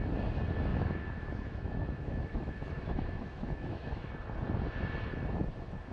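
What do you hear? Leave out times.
F-4EJ Kai Phantom's J79 turbojet engines running at ground idle: a steady low rumble under a steady high whine.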